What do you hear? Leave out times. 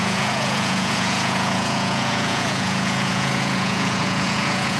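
Modified pulling tractor's engine running flat out at a steady pitch as it drags the sled down the track, a loud, constant exhaust drone.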